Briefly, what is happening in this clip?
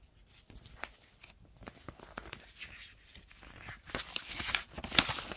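Paper rustling and crinkling as a folded paper poster insert is handled and opened out, with many small taps and clicks.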